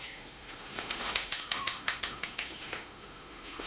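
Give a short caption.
Hands shaping a ball of wet raw tuna patty mixture, giving many quick soft slaps as it is patted between the palms.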